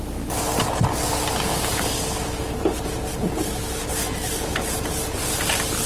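Hands rubbing and pressing across the surface of a flexible solar panel, smoothing it down onto the RV roof to work out air pockets under its butyl adhesive backing. The rubbing starts about half a second in as an uneven hiss that swells and fades with the strokes, with a single thump just after it begins.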